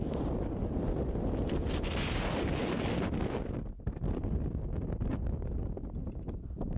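Strong wind buffeting the camera microphone. It eases suddenly about three and a half seconds in, and a run of short clicks and crackles follows.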